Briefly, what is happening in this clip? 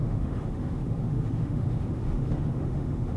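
Car being driven, heard from inside the cabin: a steady low rumble of engine and tyres on the road.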